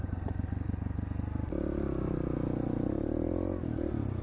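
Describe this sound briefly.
Dirt bike engine heard close from the bike itself.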